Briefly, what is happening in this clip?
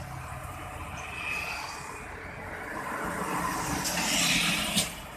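Diesel cargo truck driving past close by on the road.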